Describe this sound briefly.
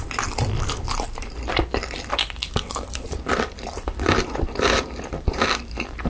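Close-miked eating: crisp crunching bites and wet chewing of kimchi and pickled radish with chicken and rice, in quick, irregular crackling clicks.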